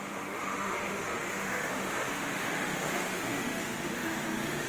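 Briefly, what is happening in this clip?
A car passing on a nearby street.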